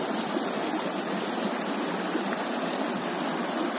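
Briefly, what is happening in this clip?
Small, fast-flowing stream rushing and splashing over rocks in a steady, unbroken rush of white water.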